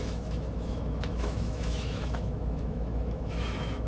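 Paper rustling and rubbing as a vinyl LP is handled and slid out of its white paper inner sleeve.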